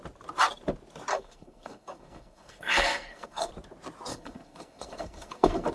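Plastic inner frame of a Dometic Mini Heki roof window being pressed into its mounting hooks. There are several light clicks and knocks, and about halfway through a short scraping rustle.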